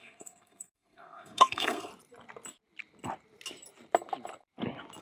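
Close-up eating by hand: wet chewing and lip smacks on rice and chicken, in short irregular bursts, the sharpest about one and a half seconds in, with light clinks of metal bracelets and rings against a steel plate.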